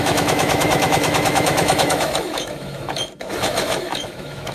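Electric sewing machine stitching at speed, a fast even run of needle strokes that slows and stops about two and a half seconds in, followed by a few quieter handling clicks.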